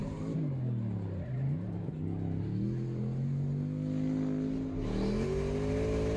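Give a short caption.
GM LS V8 in a Nissan drift car, revving hard and rising and falling over and over as the throttle is worked through the drift.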